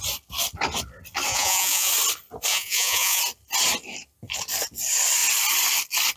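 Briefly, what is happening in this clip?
A clear window panel being pressed by hand into a framed upper door on a Yamaha RMAX4 side-by-side, rubbing and scraping against the frame. A few light knocks come first.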